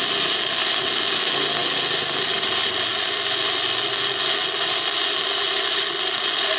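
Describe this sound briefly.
Gasless flux-core MIG welding arc from a Weweld Multimig 230 mini MIG welder, crackling steadily as a bead is laid on thick steel plate, with the voltage set two volts up for deeper penetration.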